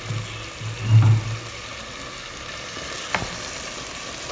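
Chicken pieces frying in oil in an aluminium pressure cooker, a steady sizzle, with a brief low rumble about a second in and a single sharp click a little past three seconds in.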